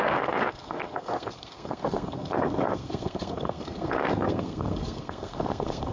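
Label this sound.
wind noise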